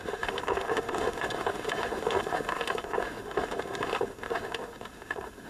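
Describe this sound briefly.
Sailing yacht heeled and under way.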